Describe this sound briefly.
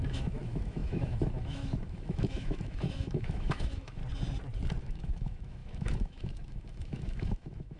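A bicycle being ridden: a steady low rumble with frequent knocks and rattles.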